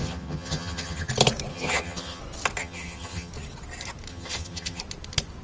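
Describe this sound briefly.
Hard plastic model-kit parts clicking and scraping as a stiff shoulder armor piece is pushed onto a Master Grade Duel Gundam Assault Shroud model: an irregular run of small sharp clicks.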